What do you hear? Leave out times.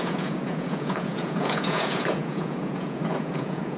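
Scattered small clicks and taps of hands fitting the rearming-kit piece into the inflator of an Onyx A-24 automatic inflatable life jacket.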